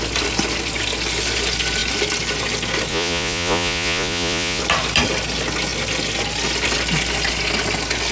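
Beaten eggs with onions and peppers frying in a skillet: a steady, fine sizzle. Two sharp clicks come a little past halfway.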